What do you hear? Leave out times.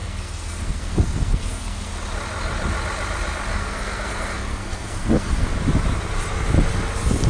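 Heavy diesel earthmoving machinery working: a Cat 345B crawler excavator's engine running.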